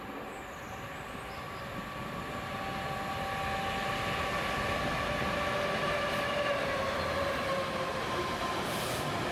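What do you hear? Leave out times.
A Class 66 diesel locomotive's two-stroke V12 engine growing louder as it approaches and passes.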